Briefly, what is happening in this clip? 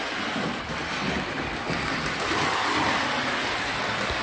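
Lionel O-gauge Pacific Electric trolley running on three-rail model track.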